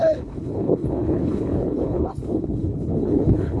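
Wind buffeting the microphone over small sea waves washing against the rocks at the water's edge, a steady rushing noise.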